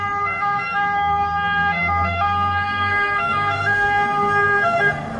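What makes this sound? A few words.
fire engine siren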